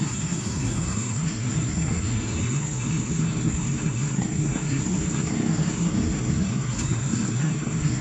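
Steady low engine hum, like a motor vehicle running some way off, a little stronger through the middle. A constant thin high-pitched whine sits above it, with a few faint clicks.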